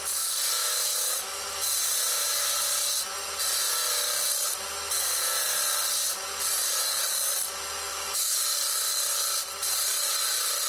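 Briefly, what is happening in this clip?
A Draper mini wood lathe running with a steady motor whine while a hand-held turning tool cuts a spinning wooden spindle.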